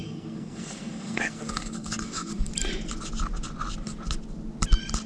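Short, pitched animal calls several times, with rustling and low thumps from about halfway through.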